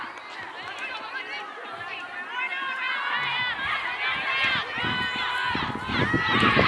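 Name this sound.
shouting voices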